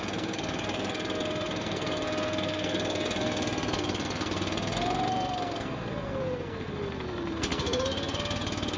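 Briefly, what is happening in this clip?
UMount leaf blower's small engine running and warming up after a cold start.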